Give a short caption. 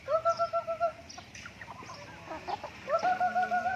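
A flock of young chickens calling while feeding.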